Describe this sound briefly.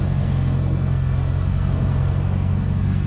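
A river passenger boat's engine running steadily with a loud low drone.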